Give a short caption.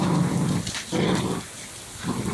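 Dogs growling in play during a rope tug-of-war between a Belgian Malinois puppy and a larger shepherd dog.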